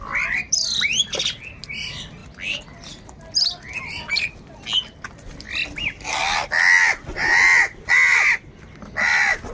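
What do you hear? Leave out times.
A flock of house crows cawing over food: harsh, short calls from many birds, overlapping and following one another in quick succession.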